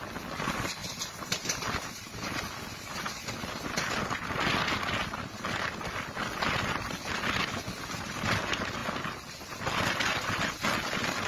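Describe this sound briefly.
Wind blowing hard across the microphone of a phone held at the open door of a moving passenger train, with the train's running noise underneath; the noise swells and eases irregularly with no let-up.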